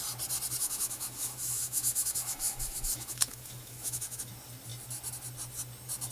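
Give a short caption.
Pencil scratching across sketchbook paper in quick, repeated drawing and shading strokes, coming in clusters with short pauses between. A steady low hum runs underneath.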